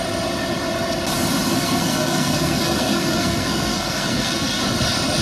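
Steady rushing noise with a layered hum from an ICE high-speed train approaching; the hiss grows brighter and a little louder about a second in.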